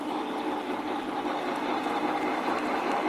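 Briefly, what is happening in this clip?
1/4-inch-scale (O gauge) three-rail model train rolling past on metal track.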